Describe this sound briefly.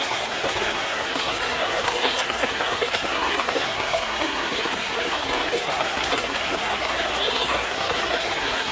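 A steady, even rushing noise like running water.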